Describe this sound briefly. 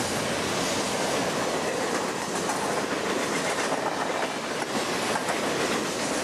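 Covered grain hopper cars of a long freight train rolling past: a steady rumble of steel wheels on rail, with repeated clicks as the wheels pass over rail joints.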